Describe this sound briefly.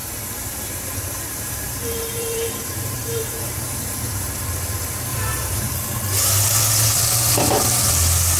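Potatoes frying in oil in a kadai on a gas stove. The sizzle is faint under the lid.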